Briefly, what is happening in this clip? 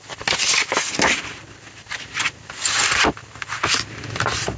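Loose paper sheets and book pages being picked up, shuffled and laid down, with short rustles, flaps and crinkles.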